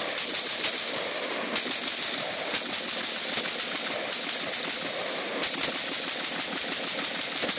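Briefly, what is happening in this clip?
Short-barrelled 5.56mm AR pistol (7.5-inch barrel) with a Noveske Flaming Pig flash hider firing long, rapid strings of shots from a 100-round drum. The shots come too fast to separate, with only a few brief pauses.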